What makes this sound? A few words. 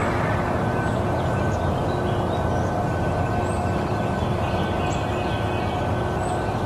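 turkey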